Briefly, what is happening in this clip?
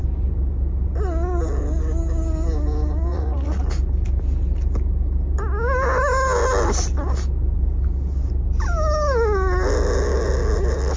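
Pug and toy poodle mix dog whining and yowling in protest at being taken to the vet.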